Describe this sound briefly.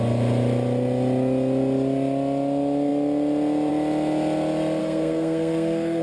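Puma GTS race car's air-cooled Volkswagen flat-four engine at racing speed.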